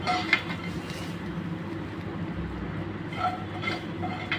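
Steel ladle scraping and clinking against a frying pan as a chopped chicken mixture is stirred, with a few separate metallic scrapes that ring briefly. A steady low hum lies underneath.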